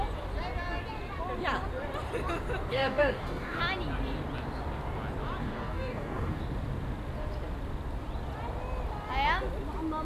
On a path in the forest, watching the downhill city and river. A chairlift with talking passengers floating constantly above my head. Finally I am joined by a dutch tourist family.
Vianden, Berg, Wald, Sessellift
Auf einem Weg im Wald Blick auf die Stadt und den Fluss im Tal. Ein Sessellift mit sich unterhaltenden Passagieren schwebt ständig über meinem Kopf. Am Ende schließt sich mir eine niederländische Touristenfamilie an.
Vianden, forêt de montagne, télésiège
Sur une promenade dans la forêt. Vue de la ville et la vallée du fleuve. Des télésièges avec passagers parlants au-dessus de ma tête. A la fin, une famille de touristes hollandais se joint à moi.
Project - Klangraum Our - topographic field recordings, sound objects and social ambiences
Vianden, Luxembourg